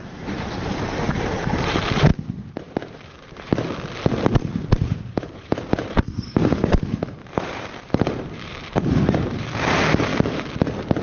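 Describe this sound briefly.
Consumer fireworks going off.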